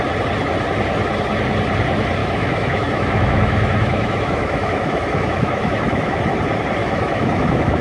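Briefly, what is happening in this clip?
Carrier Transicold XTC trailer refrigeration unit running steadily through its automatic pretrip test. Its engine and machinery make an even, continuous drone.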